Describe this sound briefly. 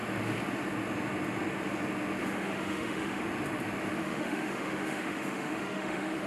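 Steady rushing hum of a commercial kitchen's ventilation.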